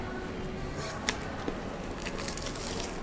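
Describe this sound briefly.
Plastic shrink wrap being torn and crinkled off a sealed trading-card hobby box, with a few sharp clicks and taps from handling the box.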